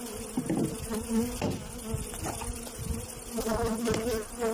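Honeybees from an opened hive buzzing in a steady hum, with individual bees sweeping close past the microphone. A single sharp knock sounds about one and a half seconds in.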